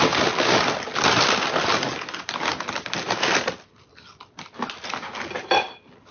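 Paper food bags crinkling and rustling as they are handled and opened, dense for about four seconds and then dying down. One sharp click about five and a half seconds in.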